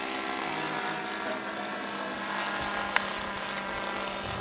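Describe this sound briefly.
Seagull Edge 540 model plane's 26cc two-stroke petrol engine and propeller droning steadily in flight high overhead, the drone slowly fading.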